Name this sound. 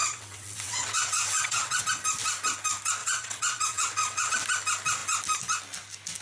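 squeaky toy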